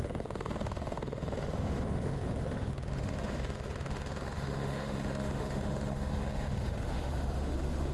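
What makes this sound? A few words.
helicopter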